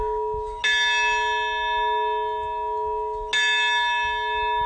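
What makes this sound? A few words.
bell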